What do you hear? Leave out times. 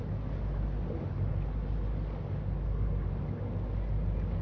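Boat engines running with a steady low hum, over the wash of surf and wind buffeting the microphone.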